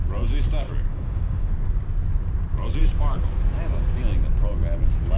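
Steady low rumble of a car driving, with snatches of a voice from an old radio broadcast heard over it.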